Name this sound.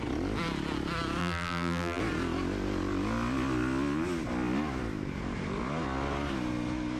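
dirt bike engine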